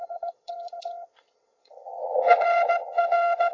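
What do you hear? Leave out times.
Morse code (CW) from a ham radio transceiver, a single tone of about 700 Hz keyed on and off in dots and dashes. Stretches of clean, quieter keying alternate with louder stretches of Morse sitting in a hiss of band noise, as in a back-and-forth contact.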